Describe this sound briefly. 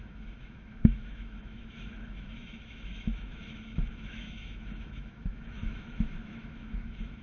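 A mountain bike rattling and knocking as it is ridden down a rough downhill trail, with irregular thuds from bumps over a steady rolling noise.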